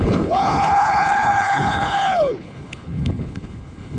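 A man's long, held yell of excitement, lasting about two seconds and ending in a falling pitch, over wind noise on the microphone. After it the wind is quieter, with a few faint clicks.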